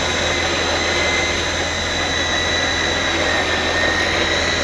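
Electric winch on a pickup's front bumper winding in its cable under a light load, pulling a car up an icy driveway. It runs with a very noisy, steady high whine and cuts off suddenly at the end.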